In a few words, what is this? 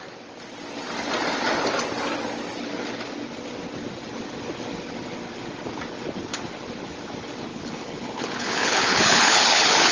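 roller conveyor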